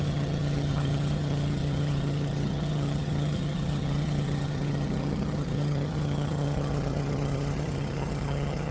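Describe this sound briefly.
Pubert Nano mini tiller's small petrol engine running steadily under load as its rotating tines churn through dry soil.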